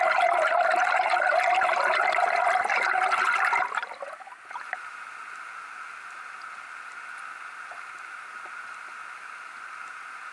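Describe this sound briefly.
Water rushing past an underwater camera's housing, heard muffled.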